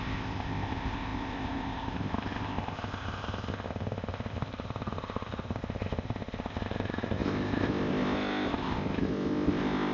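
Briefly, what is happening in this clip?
Dual-sport motorcycle engine running as the bike is ridden along a dirt trail.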